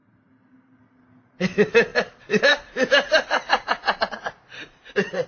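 Men laughing heartily in quick repeated bursts, starting about one and a half seconds in after a near-silent pause.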